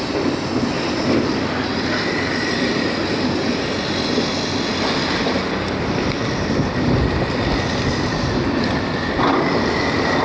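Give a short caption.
Small motorboat under way: its engine drones steadily under a constant rush of water and wind.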